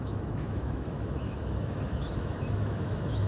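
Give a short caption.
Distant diesel locomotives of a Norfolk Southern freight train droning with a steady low hum that grows slowly louder as the train approaches. Short bird chirps sound over it.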